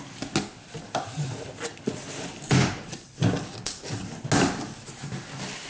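Cardboard shipping box being opened by hand: packing tape pulled loose and the flaps pried open, a run of crackles and scrapes with two louder tearing sounds about halfway through.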